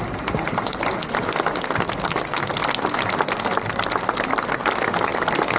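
A crowd clapping, a dense steady patter of applause that swells about half a second in.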